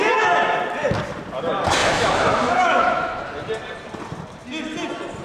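Footballers shouting to each other across an indoor pitch, their voices echoing in the big hall, with ball kicks thudding; the sharpest kick comes about one and a half seconds in.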